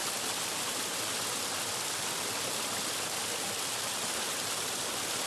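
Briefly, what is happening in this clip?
Small waterfall on a stream pouring over rocks into a frothing pool: a steady, unbroken rush of water.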